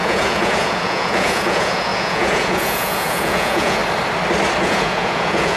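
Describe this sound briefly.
Freight train hauled by an EF210 electric locomotive passing through the station without stopping.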